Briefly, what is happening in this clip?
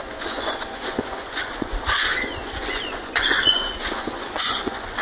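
Footsteps crunching in dry fallen leaves, quiet and irregular.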